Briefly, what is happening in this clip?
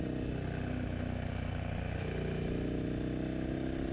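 KTM 1290 Super Adventure S's 75° V-twin running through a Remus 8 exhaust under way, its pitch climbing in long pulls and dropping back sharply at each gear change, several times.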